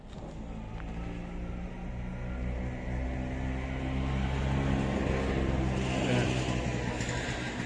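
An engine idling steadily with a low, even hum that grows a little louder through the middle. The sound cuts out for a moment at the very start.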